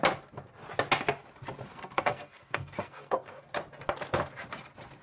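Clear plastic packaging and cardboard of a doll box crackling and snapping as they are handled and pulled open. It is a run of irregular sharp crackles and clicks.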